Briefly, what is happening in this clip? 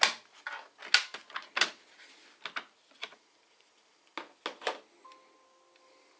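Scattered sharp plastic clicks and knocks of a Dell Inspiron 15 laptop being handled on a table, coming in clusters with short quiet gaps between them.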